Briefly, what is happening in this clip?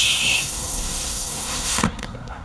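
Tire plug kit reamer being worked in and out of a puncture in a motorcycle tire.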